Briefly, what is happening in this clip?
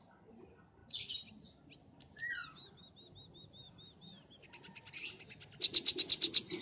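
Scaly-breasted munia (bondol peking) singing.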